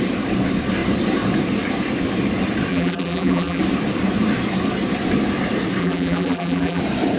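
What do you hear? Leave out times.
Steady rush of water flowing through a trout hatchery trough, a continuous even noise with no distinct events.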